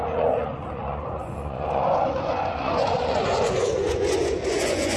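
Eurofighter Typhoon flying a display, the loud, steady noise of its twin jet engines slowly sinking in pitch, with a harsher hiss building from about halfway through.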